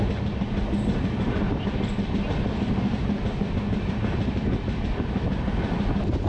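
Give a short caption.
Passenger train in motion, heard from on board: a steady, loud running rumble of wheels on the rails with a low hum underneath.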